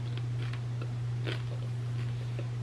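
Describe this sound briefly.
Mouth chewing and crunching on hard-shell tacos, with small scattered crunches, over a steady low hum.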